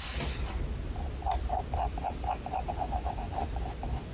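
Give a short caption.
Graphite pencil scratching faintly on drawing paper as it draws an eye.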